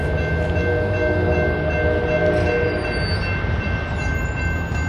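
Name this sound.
train horn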